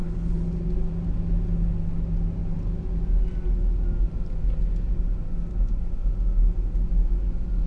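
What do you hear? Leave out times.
Dodge Power Wagon's Hemi V8 and drivetrain rumbling steadily as the truck crawls through snow in four-low with front and rear lockers engaged.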